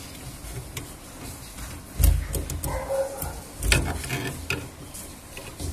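DDR2 desktop RAM module being pressed into its motherboard slot: faint ticks and knocks, with two sharper clicks about two and four seconds in as the slot's retaining clips snap shut.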